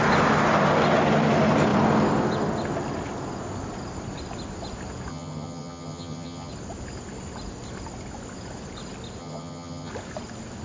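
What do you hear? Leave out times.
A boat passing on the water.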